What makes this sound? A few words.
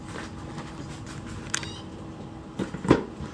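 cat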